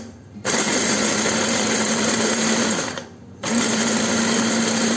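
Electric food chopper motor running in pulses as it coarsely grinds roasted onion, tomato, garlic, green chilli and coriander into salsa. It stops just after the start, runs for about two and a half seconds, pauses briefly, then runs again.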